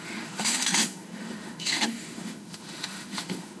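Short clinking, rattling knocks in two brief clusters about a second apart, from the snake's glass enclosure being handled.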